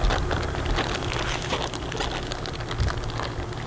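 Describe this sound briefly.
Plastic bag crinkling and rustling as marinated meat pieces are tipped out of it onto a cutting board.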